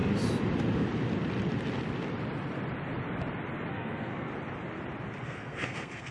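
Wind on the microphone, a steady rushing noise that slowly dies away.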